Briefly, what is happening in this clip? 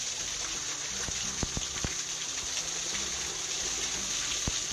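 Water pouring down a small waterfall, a steady rush and splash.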